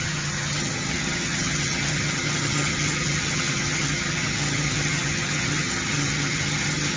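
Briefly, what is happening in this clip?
Petrol pressure washer running steadily, with the hiss of its spray on a concrete path.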